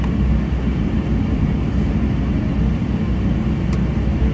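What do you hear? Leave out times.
Steady low drone inside a parked airliner's cabin at the gate, from the aircraft's running air and power systems.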